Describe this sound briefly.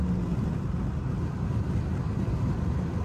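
Dodge Charger R/T's 5.7-litre HEMI V8 and road noise heard from inside the cabin while cruising at highway speed, a steady low rumble.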